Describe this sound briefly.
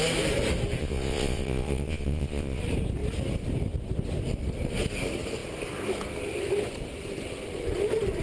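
Onboard sound of a 2012 Zero MX electric dirt bike racing along a dirt trail: a loud, steady rush of wind and ground noise on the bike-mounted microphone, with a wavering whine from the bike rising and falling with speed.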